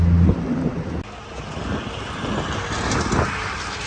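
Wind buffeting the microphone over a low, rumbling motor. A steady low hum shows in the first half second.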